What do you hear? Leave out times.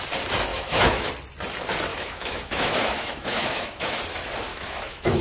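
Plastic bags crinkling and rustling as clothes packed in them are handled and pulled from a wardrobe shelf, in irregular bursts with a couple of soft knocks.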